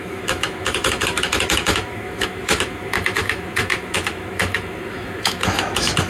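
Keys pressed on a Toshiba T3200SX laptop's keyboard: three quick runs of clicking keystrokes with short pauses between them.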